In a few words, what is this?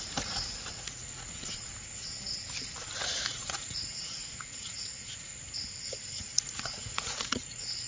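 knife scraping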